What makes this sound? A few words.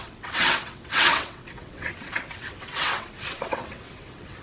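scrub brush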